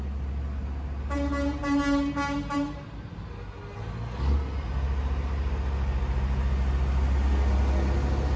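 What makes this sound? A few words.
semi truck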